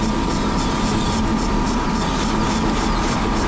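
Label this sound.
insect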